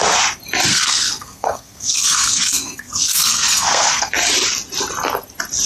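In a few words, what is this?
food mixing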